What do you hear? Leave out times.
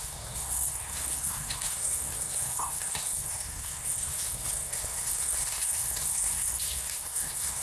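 Rava- and rice-flour-coated surmai (kingfish) slices shallow-frying in oil on a cast-iron tawa: a steady hissing sizzle with small crackles throughout, as pieces are laid into the hot oil one by one.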